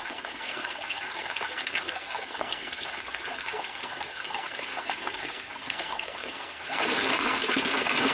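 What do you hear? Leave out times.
Water running and trickling steadily.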